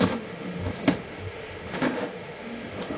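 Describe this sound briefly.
Small clicks and ticks of tiny metal parts being handled: a pin being fitted into a small plastic block with miniature ball bearings. The clicks come irregularly.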